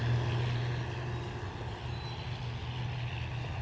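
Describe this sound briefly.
Passenger train hauled by GE diesel-electric locomotives running along the track and drawing away.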